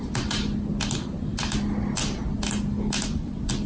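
Long fingernails tapping on a hard tabletop: sharp, irregular clicks, often in quick pairs, about a dozen in four seconds, over a faint steady hum.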